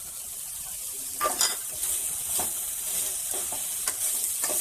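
Spoon stirring and scraping a vegetable mix in a pan on a lit stove, over a light, steady sizzle of frying. There is an uneven series of scrapes and knocks against the pan, the loudest about one and a half seconds in.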